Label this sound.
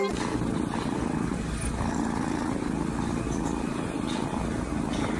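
cat purr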